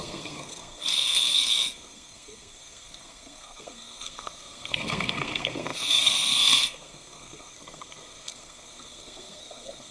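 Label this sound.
scuba regulator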